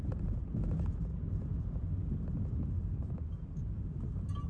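Steady low rumble of a car's engine and tyres, heard from inside the moving car, with a few light knocks or bumps about half a second in.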